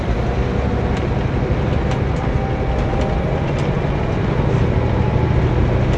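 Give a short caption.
A Scania K410 coach's rear-mounted 13-litre six-cylinder diesel and road noise, heard from inside the passenger cabin while under way.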